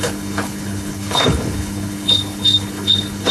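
Keys being pressed on a Sharp XE-A213 cash register's flat membrane keyboard to type in letters, each press giving a short high beep. There are about six beeps, most under half a second apart in the second half, over a steady low hum.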